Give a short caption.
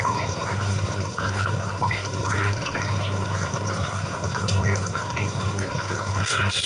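Pot of squid in its ink simmering on low heat, its sauce bubbling faintly in small scattered pops over a steady low hum.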